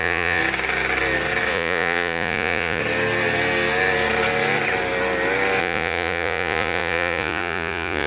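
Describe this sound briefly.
Dirt-bike engine of a snowbike running at varying revs while being ridden, its pitch rising and falling.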